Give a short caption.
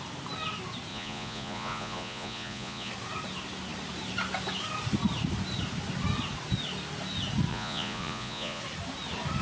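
Chickens clucking and peeping.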